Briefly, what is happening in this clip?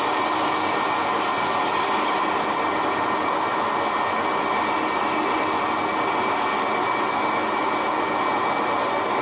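Manual lathe running steadily while a boring bar cuts the bore of a spinning nylon bearing housing, peeling off curled nylon swarf.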